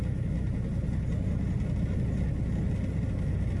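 Steady low drone of a truck's engine and tyres heard inside the cab while cruising at highway speed.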